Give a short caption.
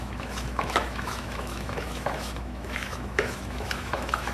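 A spoon stirring thick cornbread batter in a mixing bowl, knocking and scraping against the bowl in irregular clicks, over a low steady hum.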